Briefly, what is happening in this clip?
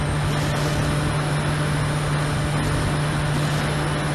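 Electric motor and propeller of a Finwing Sabre RC plane, heard from its onboard camera in flight: a steady low hum with a thin high whine over it and a constant rush of noise.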